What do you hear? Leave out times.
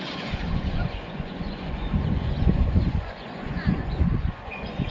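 Wind buffeting the microphone in an uneven low rumble, with a few sharp clicks scattered through it.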